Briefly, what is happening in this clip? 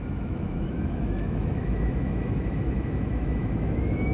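Airbus A321 jet engines heard from inside the cabin beside the wing, spooling up for takeoff.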